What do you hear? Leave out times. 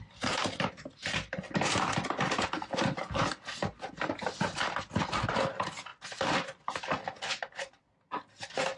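Kraft-paper coffee bean bag crinkling and crackling as it is handled and opened, in bursts with short pauses.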